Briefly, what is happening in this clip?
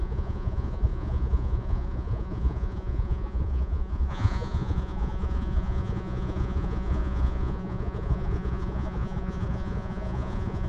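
Bizon combine harvester's SW 400 diesel engine running steadily while the combine is manoeuvred slowly into place.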